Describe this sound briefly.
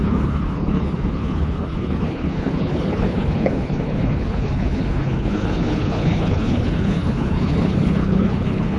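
Steady city road traffic.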